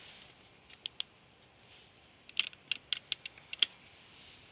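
A run of small, sharp clicks: two about a second in, then about eight more in quick, uneven succession near the middle.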